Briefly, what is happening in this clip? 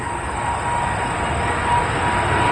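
Airbus A350-900's Rolls-Royce Trent XWB turbofans spooling up to takeoff power.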